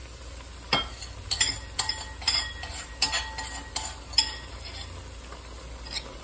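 A cooking utensil clinking and scraping against a nonstick wok, about a dozen quick knocks over a few seconds and one more a little later, as beaten egg is stirred into sliced bitter melon.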